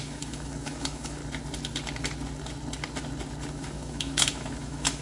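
Foil seasoning sachet being shaken and tapped over a saucepan of simmering noodles, making scattered light crinkles and ticks, with a couple of louder taps near the end.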